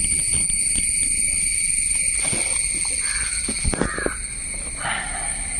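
A steady, high-pitched insect drone with a fine rapid ticking in it, joined by a few short knocks from pump parts and fittings being handled.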